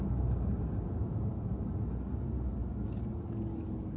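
Steady low rumble of a car driving along a road, heard from inside the cabin: engine and tyre noise. A faint steady hum joins in about three seconds in.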